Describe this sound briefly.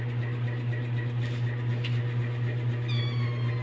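About nine brief, high-pitched animal calls, scattered and irregular, each a quick gliding cry, over a steady low hum.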